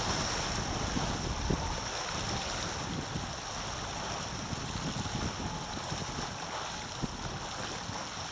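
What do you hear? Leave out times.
Taipan sport catamaran sailing at around nine knots: water rushing and hissing along the hull with spray, and wind buffeting the microphone.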